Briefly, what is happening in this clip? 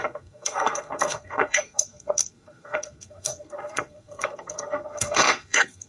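Small scattered clicks and taps from a cheap plastic window sash cable lock being handled, a metal tool rattling in its wafer core.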